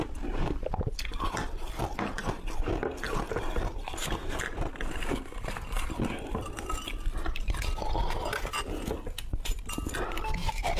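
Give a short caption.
Frozen shaved ice crackling, crunching and scraping against a metal spoon, close to the microphone, as a dense run of small sharp crackles.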